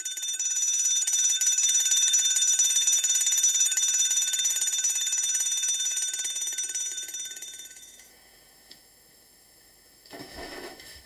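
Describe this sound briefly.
A wake-up alarm ringing.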